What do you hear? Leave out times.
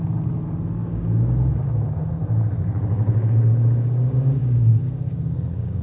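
Two Fox-body Ford Mustangs, a turbocharged four-cylinder SVO and an LX, running at low speed as they drive off.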